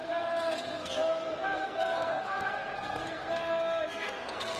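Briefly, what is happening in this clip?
Basketball bouncing on a hardwood court during play, with indistinct shouts and voices from players and spectators echoing in a large sports hall.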